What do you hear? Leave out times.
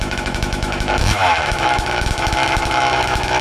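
Small two-stroke gasoline engine of a 1/5-scale Kraken RC Vekta.5 car running on its first start.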